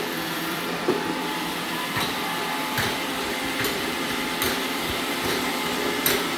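Roomba robot vacuum running: a steady motor hum with several fixed tones, and a light click roughly once a second.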